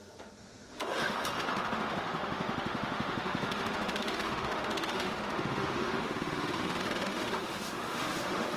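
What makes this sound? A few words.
sawmill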